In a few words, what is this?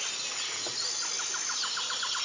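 songbird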